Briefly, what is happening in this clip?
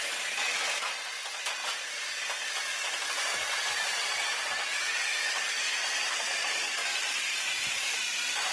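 Battery-powered Fisher-Price TrackMaster Thomas toy engine running along plastic track: the steady high whirr of its small electric motor and gears.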